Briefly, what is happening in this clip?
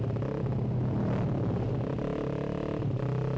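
Suzuki Satria F150's ported, carburetted 150 cc single-cylinder four-stroke engine running very loud through an aftermarket road-race exhaust while riding.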